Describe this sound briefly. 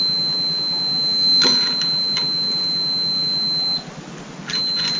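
Continuity tester clipped across an outboard's breaker points sounding a steady high-pitched beep, the sign that the points are touching and closing the circuit to ground.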